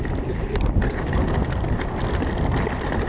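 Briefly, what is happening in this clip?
Santa Cruz V10 downhill mountain bike descending a rough dirt trail: tyres rolling over dirt and dry leaves, the frame and parts rattling and clattering with many sharp knocks, over a steady rush of wind.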